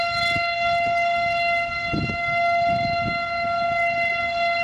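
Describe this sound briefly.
Federal Electric Type B outdoor warning siren sounding a full-alert steady tone, loud and holding one pitch with many evenly spaced overtones.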